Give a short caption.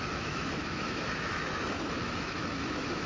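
Motorcycle riding at a steady speed: the engine running under loud, even road and wind noise, with no change in pace.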